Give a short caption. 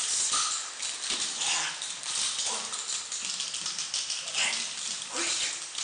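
Heavy iron nunchaku swung fast, its thick chain rattling and clinking steadily with each swing. A few short yelps sound over it.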